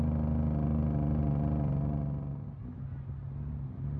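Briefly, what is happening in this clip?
Heavy diesel dump truck engine heard from inside its cab while driving, running loud and steady under load. The engine note breaks off briefly a few times and picks up again at a new pitch as gears are shifted.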